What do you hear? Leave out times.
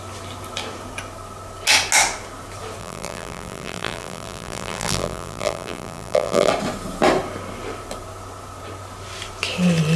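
Clicks and knocks of a small plastic object being handled and fitted together in the hands.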